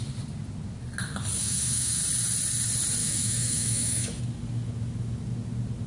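Rebuildable dripping atomizer (Plume Veil with a wide-bore Chuff Enuff drip top) being fired during a long, hard draw. A short click about a second in, then a steady high hiss of coil sizzle and air rushing through the drip top for about three seconds, which cuts off sharply.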